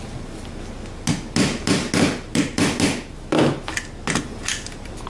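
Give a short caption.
Sharp taps and clicks of wood and metal as a small wooden foot is tapped onto the plunger of a dial indicator mounted in a wooden gauge.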